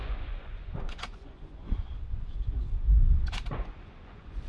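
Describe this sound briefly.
Centerfire precision rifle shots.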